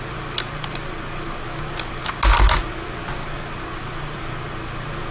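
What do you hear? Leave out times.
Computer keyboard keys being typed: a few single key presses.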